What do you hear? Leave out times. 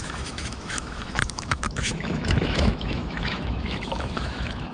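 Lake water sloshing and splashing around a landing net being worked through the shallows.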